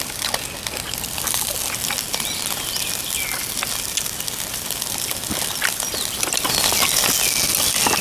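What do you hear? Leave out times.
Beef sizzling over a charcoal grill, with many sharp crackles and pops from the fat.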